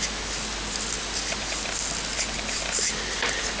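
Reed knife scraping the cane blade of a double reed for a Spanish soprano shawm: a few faint, light scratching strokes. It is thinning the stronger side of the blade so the reed closes evenly.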